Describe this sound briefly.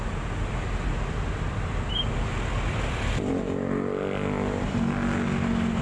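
Vehicle engine running with a steady low rumble.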